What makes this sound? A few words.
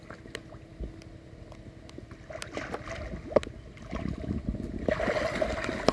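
water splashing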